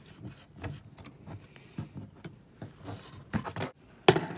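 Small clicks and knocks of hands unplugging a USB-C tester and charging cable from a laptop logic board on a wooden table, with a few louder clicks near the end.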